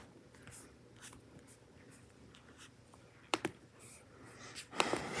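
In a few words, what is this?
clicks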